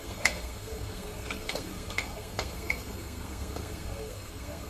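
A long steel spoon clicking and scraping against a jar and the rim of a steel kadai as ground poppy-seed paste is scraped out onto potatoes: a run of short, sharp, irregular clicks, the loudest about half a second in and again near the end.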